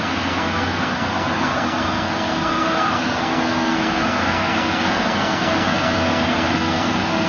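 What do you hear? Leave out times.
Cat 573C feller buncher's engine running steadily.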